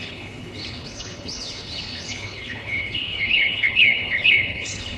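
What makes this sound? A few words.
bird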